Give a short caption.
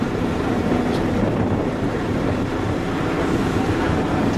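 Excavator's diesel engine running steadily, a continuous drone with a low pitched hum that fades in and out.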